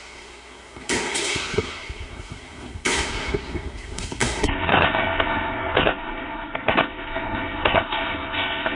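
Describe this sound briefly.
Airsoft gunfire echoing around a large warehouse hall.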